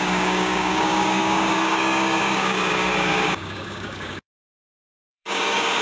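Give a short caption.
Towing motorboat's engine running steadily at speed, with rushing wind and water noise.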